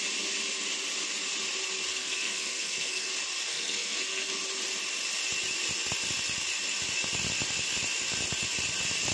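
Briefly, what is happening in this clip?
Vertical band saw ripping a log lengthwise: a steady, loud, hissing machine noise of the running blade cutting through wood.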